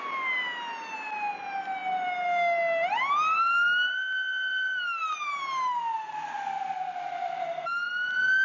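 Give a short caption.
Fire truck sirens on several apparatus in quick succession. The sirens wind up and slowly fall away again and again.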